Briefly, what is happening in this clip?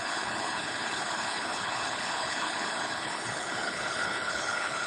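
Handheld craft heat tool switched on and blowing a steady hiss of hot air.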